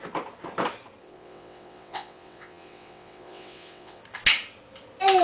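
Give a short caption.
Plastic toy dishes clicking and knocking together as they are handled.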